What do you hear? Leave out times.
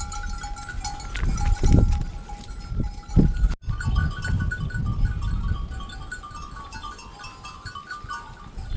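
Flock of sheep grazing.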